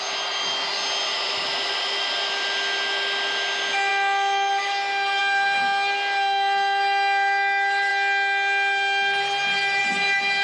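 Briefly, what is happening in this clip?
DeWalt router fitted with a 1.5 mm slot cutter, starting up and running at a steady high whine while cutting the groove for T-trim into the edge of a gloss-faced plywood cupboard door.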